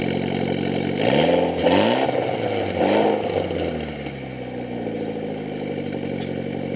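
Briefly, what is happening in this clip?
Mitsubishi Lancer Evolution X's turbocharged 2.0-litre inline-four idling steadily through a Greddy Ti-C titanium turboback exhaust with muffler, heard close at the tailpipe.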